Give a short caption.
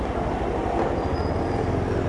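Motorcycle engine running under way in city traffic, mixed with wind noise on the helmet-side microphone.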